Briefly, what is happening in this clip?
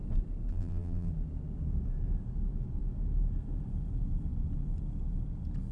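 Steady low rumble of a car driving slowly, heard from inside the cabin.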